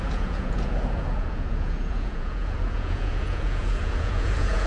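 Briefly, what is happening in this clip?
Street traffic on a busy city avenue.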